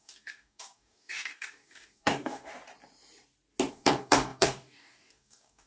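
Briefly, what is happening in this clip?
Eggs being cracked into a Thermomix's stainless-steel mixing bowl: several groups of quick sharp knocks and cracks as shells are tapped and broken, with short pauses between eggs.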